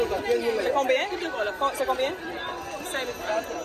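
Voices talking at close range, going back and forth over a price, with market chatter around them.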